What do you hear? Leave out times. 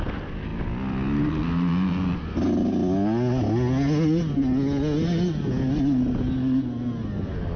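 Yamaha dirt bike engine being ridden hard, its pitch climbing and falling again and again as the throttle is opened and shut through the corners and bumps of the track, with brief lulls where the throttle comes off.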